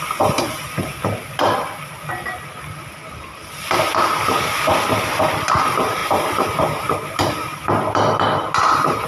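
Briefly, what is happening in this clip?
Long metal ladle stirring thick masala in a metal kadhai, scraping and knocking against the pan over and over, over a steady sizzle of frying.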